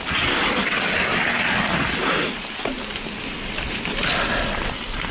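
Mountain bike rolling along a wet trail: a steady hiss of tyre and rushing-air noise that swells twice.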